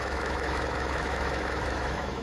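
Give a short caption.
2008 Mercury Mariner engine idling steadily, heard close at the open engine bay.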